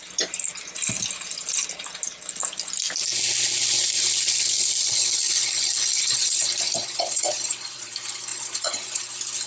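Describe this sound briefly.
Floured chicken breast frying in hot oil in a cast-iron skillet: a quiet sizzle with scattered pops and crackles.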